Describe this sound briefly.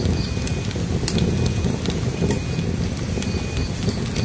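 Wood fire burning in a fireplace, crackling faintly: sparse sharp pops over a low, steady rush of flames. A faint high chirping repeats evenly through it.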